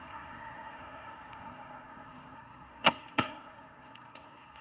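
A White Feather Wingz Carbon horsebow being shot: a sharp crack of the string on release about three seconds in, then about a third of a second later a second crack as the carbon arrow strikes the target. A few faint clicks follow.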